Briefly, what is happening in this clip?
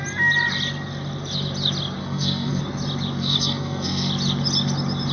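Many small birds chirping densely over a low steady hum, fading in gradually from near silence.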